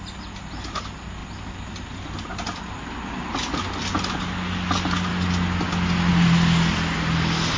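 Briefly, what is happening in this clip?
Vehicles passing on the road.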